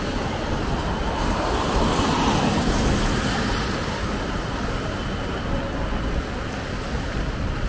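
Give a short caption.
Rainy city street ambience: a steady hiss of rain and wet-road traffic.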